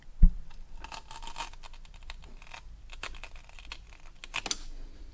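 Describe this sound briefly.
A metal pick scraping and clicking against old exhaust gaskets in a Harley-Davidson Twin Cam's cylinder-head exhaust ports, in irregular scratches and taps with a few heavier knocks. The gaskets are stuck fast to the heads after 20,000-plus miles, and they are resisting removal.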